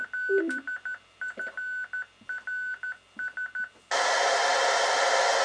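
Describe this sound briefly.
SSTV signal heard over the Guohetec Q900's receive audio: a single steady whistle tone switched on and off in short and long pips, like Morse code, at the tail of the SSTV transmission.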